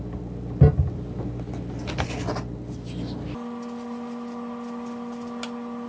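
Kitchen knife cutting into an apple: a sharp knock about half a second in, then faint scraping and cutting sounds. About halfway through a steady hum of several even tones comes in suddenly and holds, with a few faint ticks over it.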